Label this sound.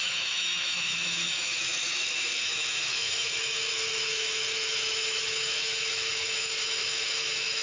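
angle grinder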